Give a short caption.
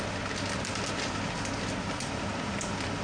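Omelette cooking in a frying pan on an induction cooktop: a steady hum and hiss.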